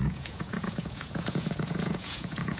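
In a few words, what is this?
sheep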